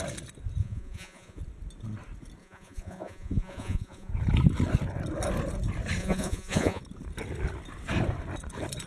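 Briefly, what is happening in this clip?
Several dogs play-fighting, with irregular barks, yips and growls.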